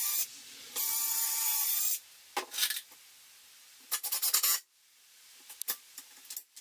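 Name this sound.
cordless drill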